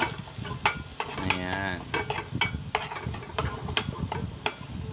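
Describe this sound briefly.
A metal spoon stirring and scraping chopped onions, tomatoes and chillies sautéing in a metal pot, with a steady sizzle and frequent clinks of the spoon against the pot's side.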